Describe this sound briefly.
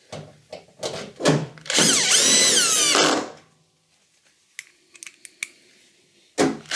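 18-volt cordless drill-driver driving screws into a washing machine's sheet-metal front panel.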